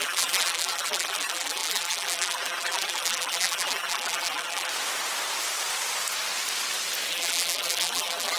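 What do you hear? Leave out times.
Torrential downpour: heavy rain falling steadily on the tent fly and the ground, heard from just inside the tent's open door.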